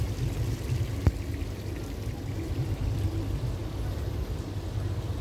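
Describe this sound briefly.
Decorative rain drop fountain: water falling in many thin streams into its basin, a steady pouring splash, over a low rumble.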